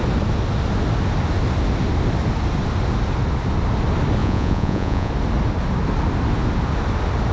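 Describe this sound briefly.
Steady wind buffeting the microphone: a dense low rumble with a fainter hiss above it.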